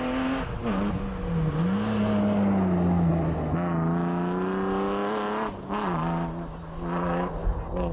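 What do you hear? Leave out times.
Race car driven hard, its engine revving up and falling back again and again through gear changes, with tyres squealing at times.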